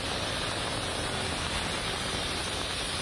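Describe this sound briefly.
Heavy rain pouring onto a flooded city road, a steady hiss of rain and splashing with traffic moving through the water.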